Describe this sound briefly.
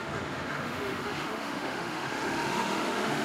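Songthaew pickup-truck taxi under way, heard from its open rear bed: engine running and road noise.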